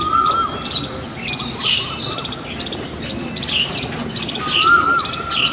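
Several birds chirping and twittering, with a clear whistled call, a held note ending in a quick up-and-down flourish, heard twice.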